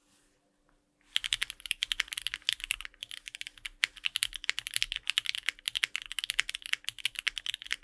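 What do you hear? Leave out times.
Typing on a Bakeneko60 mechanical keyboard with lubed Thic Thock Marshmallow linear switches, an aluminum plate, GMK keycaps and no foam.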